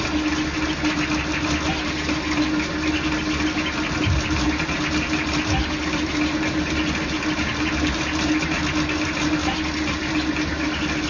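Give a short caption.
Large toolchanger 3D printer printing at high speed: its stepper motors buzz and chatter through fast back-and-forth head moves over a steady hum.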